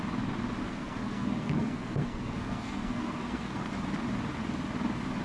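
Steady low background hum, with two sharp clicks about half a second apart about one and a half seconds in, as plastic parts of an automatic soap dispenser are handled and fitted together.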